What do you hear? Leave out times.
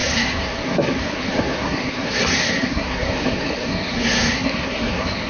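Wooden slats of a folding chair knocking against one another and the workbench as they are handled.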